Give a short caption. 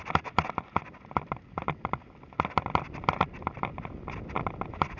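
Mongoose XC Salvo Comp full-suspension mountain bike rattling and clattering as it rides over a rough grass-and-sand trail, a dense stream of rapid knocks from the bumps.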